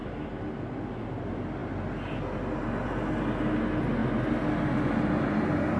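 A bus's engine running as it approaches, a steady hum that grows gradually louder.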